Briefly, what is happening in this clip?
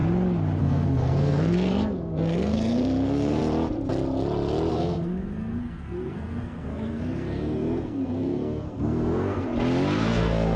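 Chevrolet Corvette C6's V8 engine revving up and down over and over as the car drifts on a dirt track, with the hiss of the rear tyres throwing dirt.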